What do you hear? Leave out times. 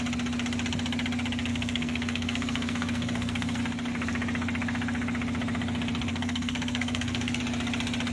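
A motor boat's engine running steadily with a constant low drone, under heavy wind and sea noise from rough water.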